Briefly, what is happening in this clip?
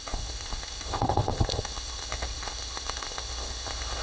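Baitcasting reel cranked in short retrieves from a kayak, with water sounds and irregular louder bursts and knocks throughout.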